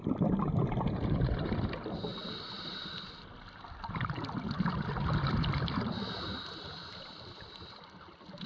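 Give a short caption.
Scuba diver breathing through a regulator underwater.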